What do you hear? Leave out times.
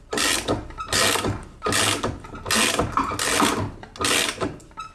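A hand ratchet being swung back and forth on a bolt threaded into a BMW E36 rear wheel hub.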